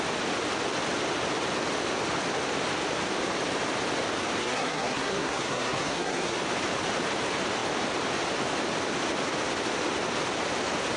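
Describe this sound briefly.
Steady, unbroken rush of wind and road noise from travelling along a motorway at an even speed.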